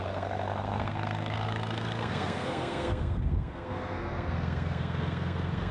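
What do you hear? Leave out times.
Diesel engines of heavy trucks pulling away and driving past one after another.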